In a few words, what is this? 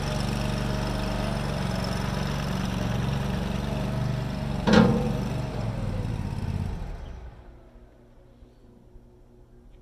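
skid steer engine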